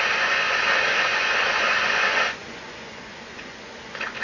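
Open-squelch receiver hiss from a CB radio's speaker with no signal on the channel. About two and a half seconds in it drops sharply to a faint residue as the squelch closes, and a short burst of hiss comes back near the end as it opens again.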